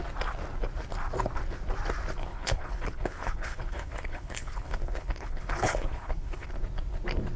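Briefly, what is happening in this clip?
Close-miked biting and chewing of a chocolate-coated pastry roll topped with crispy chocolate balls: irregular crisp crunches and crackles of the flaky pastry and coating as she bites and chews.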